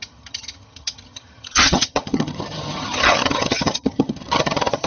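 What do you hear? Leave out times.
Metal Beyblade spinning tops (Lightning L-Drago and Poison Serpent) clattering and striking each other in a clear plastic Zero-G stadium: scattered sharp clicks and knocks.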